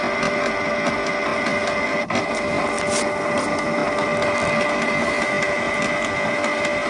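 Canon PIXMA G3411 inkjet printer running its ink-priming cycle before printing a copy: a steady motor whine with faint ticking and a sharper click about three seconds in. The slow pumping of ink is a normal stage of the cycle.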